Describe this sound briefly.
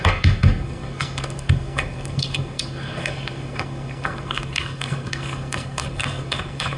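Plastic cap of a squeeze bottle of ketchup being worked open.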